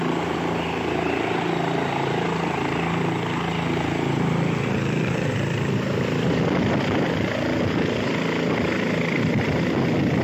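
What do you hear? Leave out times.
Helicopter coming in to land, its engine and rotor running loud: a steady low hum under a rushing noise that builds as it nears the ground.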